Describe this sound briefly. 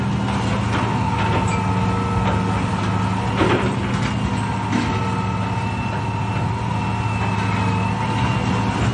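Hydraulic excavator's diesel engine running steadily under load, with a steady whine above it and scattered knocks and crunches of concrete and steel being broken down in demolition.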